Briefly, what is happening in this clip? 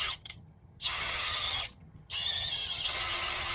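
Cordless drill driving a 13/32-inch bit into a stripped engine head-bolt hole, boring it out for a HeliCoil thread insert. The drill runs in stop-start trigger bursts, some of which rise in pitch as the motor spins up.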